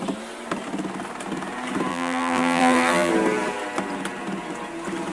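An engine passing, rising to a peak about halfway through and then fading away. A short high-pitched chirp comes at the very end.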